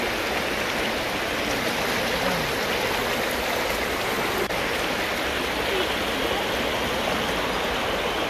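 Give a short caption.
Water of a mountain river and waterfall flowing in a steady, even rush.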